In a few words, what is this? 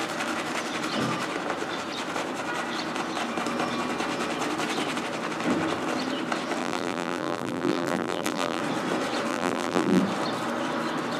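razor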